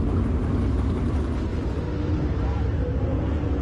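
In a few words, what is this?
race car engine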